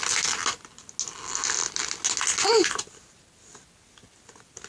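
Plastic toy packaging crinkling and clicking as small fingers pick and pull at it to free the toys inside, in bursts through the first three seconds, then nearly quiet.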